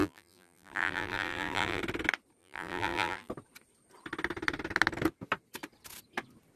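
Hand-pushed carving chisel and hand working on a teak relief: four scratchy scraping strokes of up to about a second and a half each, in the manner of paring cuts and chips being brushed off, then a few light scattered clicks near the end.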